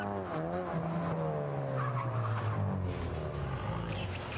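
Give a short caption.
Ford Focus RS driven hard and drifted: the engine revs rise and fall again and again while the tyres squeal. The sound jumps abruptly several times between passes.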